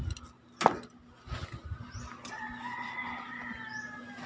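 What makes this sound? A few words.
rooster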